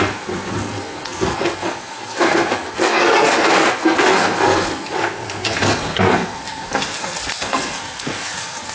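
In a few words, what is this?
frying food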